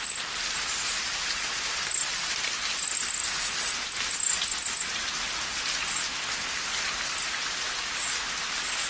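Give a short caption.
Gentle rain falling on leaves, an even hiss. Over it, short high thin chirps come and go in small clusters throughout and make the loudest peaks.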